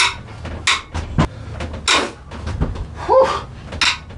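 Wrench and steel parts clanking against an old six-cylinder marine engine block as its main bearing caps are unbolted: a string of sharp metal knocks, with a short rising squeak about three seconds in.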